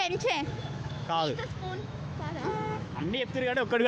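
Voices talking over a steady rumble of road traffic, with a vehicle horn sounding briefly just under three seconds in.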